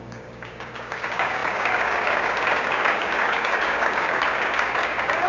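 Audience applauding in a gymnasium, swelling about half a second in and holding steady, with a short cry rising over it near the end.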